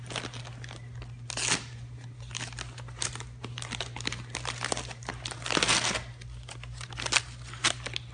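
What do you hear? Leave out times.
Wire fox terrier tearing and crumpling gift wrapping paper with his nose and paws.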